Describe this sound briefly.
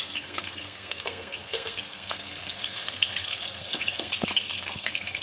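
Katla fish pieces frying in hot mustard oil in a wok: a steady sizzle with quick crackles and an occasional sharper click.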